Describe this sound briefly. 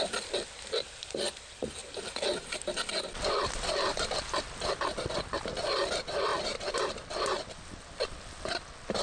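Minced garlic sizzling in hot oil in a wok while a metal ladle scrapes and stirs it in quick strokes.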